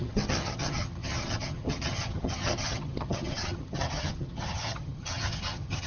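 Felt-tip marker writing on a paper easel pad: a faint run of short scratchy strokes with brief gaps between them as words are lettered.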